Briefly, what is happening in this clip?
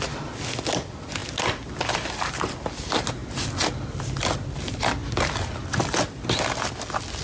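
Fluffy shaving-cream slime mixed with small crunchy beads being pressed and squeezed by hand, giving irregular sharp crackles and pops.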